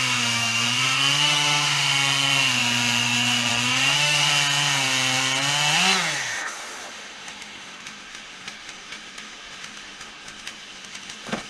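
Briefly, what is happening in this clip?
Stihl chainsaw on a chainsaw mill ripping lengthwise through a pine log under load, its engine pitch wavering up and down as the cut is fed.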